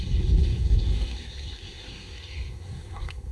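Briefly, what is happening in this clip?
A fixed-spool feeder reel being cranked to bring in a hooked fish.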